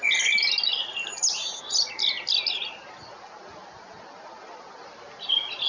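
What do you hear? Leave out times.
Steady running water from a small stream.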